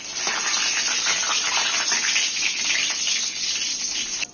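Whole spices (cumin seeds, bay leaf, dried red chillies, cardamom and cinnamon) sizzling and crackling in hot mustard oil in a kadai as a spatula stirs them: the tempering of the spices. A dense crackling hiss that stops abruptly near the end.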